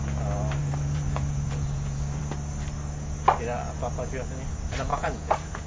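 A steady high-pitched drone of insects over a low steady hum, with a sharp click about three and a half seconds in.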